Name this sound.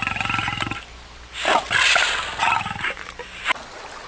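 animal calls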